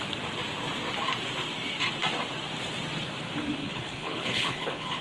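Liquid packing machine running: a steady hiss with sharp clicks, the loudest about two seconds in and another near the end.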